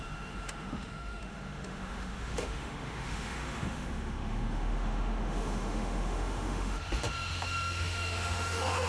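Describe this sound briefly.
Inside the cabin of a Volkswagen Voyage driving slowly, with a low engine and road rumble and a few sharp clicks.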